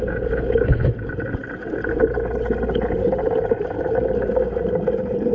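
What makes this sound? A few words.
underwater bubbles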